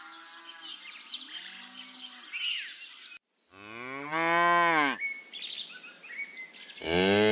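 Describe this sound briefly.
A run of animal calls.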